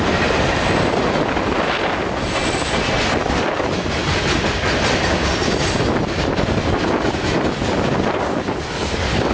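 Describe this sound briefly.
Diesel freight train passing close by.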